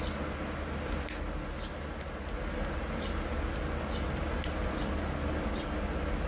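Small parts handled by hand, a coax cable end with a ring terminal and heat-shrink tubing: two sharp clicks about one and four seconds in. Under them run a steady low hum and a faint high chirp that repeats about every three-quarters of a second.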